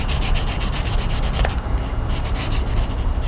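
Wax crayon rubbed quickly back and forth across paper, a faint, even scratching of many short strokes as the sea is coloured in.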